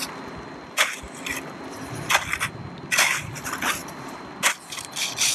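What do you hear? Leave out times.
A snow shovel digging into snow, irregular short scrapes and crunches as the blade cuts and lifts snow out of a pit.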